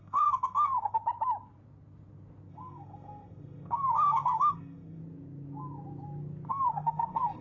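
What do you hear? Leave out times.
Zebra dove (local perkutut) cooing.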